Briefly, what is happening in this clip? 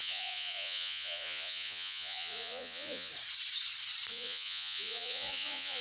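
A flock of parakeets chattering and screeching continuously, a dense wash of high calls throughout.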